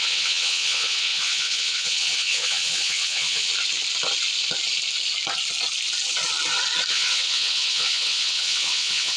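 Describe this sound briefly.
Minced garlic and ginger sizzling gently in hot oil.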